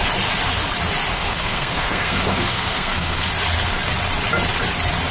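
Soya chunks, capsicum and onion in sauce sizzling in a kadhai over a high gas flame as they are stirred with a perforated steel skimmer. The skimmer clicks against the pan about half a second in and again near the end.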